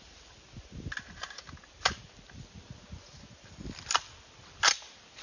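Sharp metallic clicks and clacks from a rifle fitted with a homemade golf ball launcher being handled and readied. There is one loud click about two seconds in and two more close together near the end, with a few dull bumps between.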